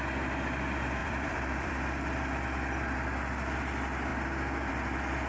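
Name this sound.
tractor engine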